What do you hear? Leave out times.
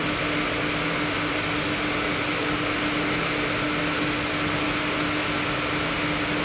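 Steady mechanical hum and hiss.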